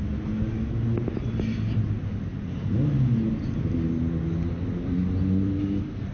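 Low rumble of city traffic, with a vehicle engine's hum swelling through the middle and easing off about six seconds in.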